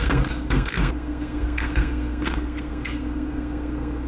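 Screwdriver with a Torx bit clicking as it turns out the small screws of a wireless charging pad's case: a quick run of sharp clicks, about four a second, for the first second, then a few fainter clicks and scrapes. A faint steady hum runs underneath.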